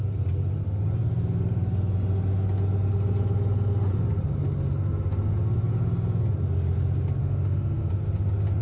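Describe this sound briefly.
Engine and road noise of a moving vehicle heard from inside the cabin: a loud, steady low drone whose pitch steps up or down a few times as the vehicle changes speed.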